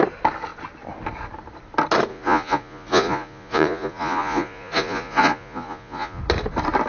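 Small laptop wireless cards (Wi-Fi and Bluetooth circuit boards) clattering as they are swept by hand off a steel scale pan and dropped into a plastic tub of similar boards: a loose, irregular series of clicks and clacks.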